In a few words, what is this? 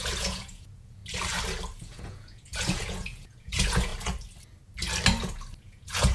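pouring water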